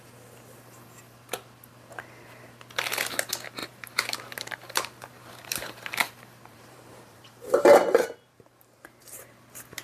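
Plastic zip-top bag crinkling as a rubber spatula scrapes thick frosting into it, with a dense run of crackles in the middle, then a louder thump about seven seconds in. A faint steady hum sits underneath.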